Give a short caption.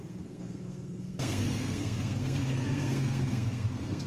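Small motorcycle engine running steadily at idle.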